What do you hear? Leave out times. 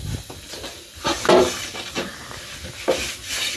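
Hand-rolling flatbread dough: a long thin wooden rolling pin knocking and rolling on a low wooden board, with hands rubbing and scraping in flour, as scattered soft knocks and scrapes.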